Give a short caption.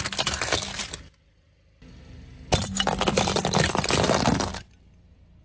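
A car tyre rolling over and crushing a string of objects in turn.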